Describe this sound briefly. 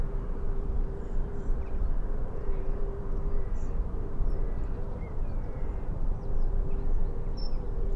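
Birds chirping in the early morning, short high calls scattered throughout, over a loud steady rush of outdoor background noise with a faint low hum.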